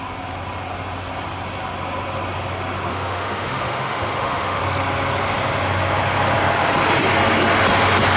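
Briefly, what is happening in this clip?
KiHa 20 diesel railcar with a DMH17-series engine pulling away and approaching along the track.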